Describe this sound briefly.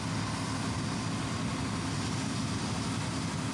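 Steady drone of a John Deere 9650 STS combine harvesting corn alongside a John Deere tractor pulling a grain cart.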